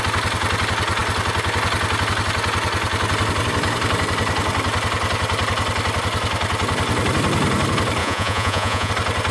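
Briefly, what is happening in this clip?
An engine idling steadily, with an even, rapid pulse that does not change.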